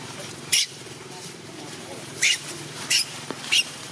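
Baby monkey whimpering faintly, with four short hissy bursts: one just under a second in and three in the second half.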